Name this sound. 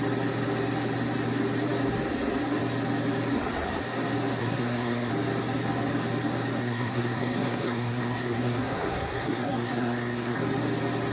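coating pan motor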